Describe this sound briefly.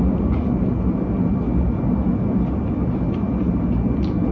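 Steady low room hum with a faint high whine running through it, and a couple of soft clicks.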